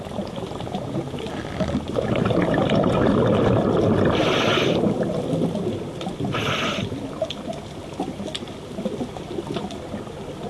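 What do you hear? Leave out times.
A scuba diver breathing through a regulator underwater.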